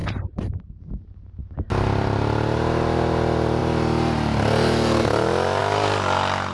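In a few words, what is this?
ATV engine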